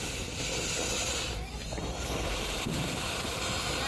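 Ground fountain firework spraying sparks with a steady hiss that dips briefly partway through, and a single low thump about three seconds in.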